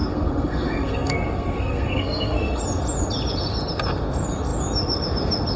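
Small birds chirping over steady low outdoor background noise: repeated short, falling chirps, with a few lower warbling calls in the middle. A couple of faint clicks are heard.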